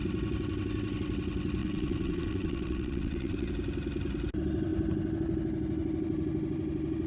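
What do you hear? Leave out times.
Small boat motor running steadily at low trolling speed.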